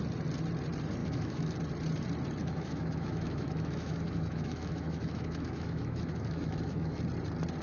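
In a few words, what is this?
car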